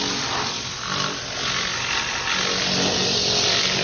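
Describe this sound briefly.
Tornador Classic air-powered cleaning gun blasting compressed air mixed with all-purpose cleaner onto a dirty engine bay: a loud, steady hiss with an uneven flutter running through it. The air jet is laying the cleaner down and agitating the grime at the same time.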